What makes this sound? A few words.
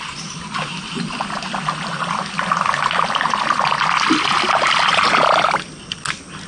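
fishing reel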